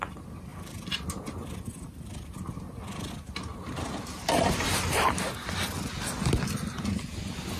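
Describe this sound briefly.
Grey kitten purring steadily.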